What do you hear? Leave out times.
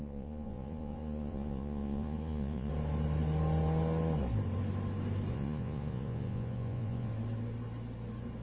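Car engine running, growing louder as the car approaches.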